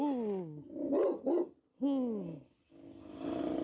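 A large dog barking: two drawn-out barks that fall in pitch, about two seconds apart, with shorter sounds in between.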